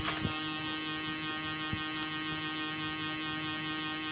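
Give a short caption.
Brushless camera gimbal motors, powered up, giving a steady electrical hum with a high whine made of many fixed tones.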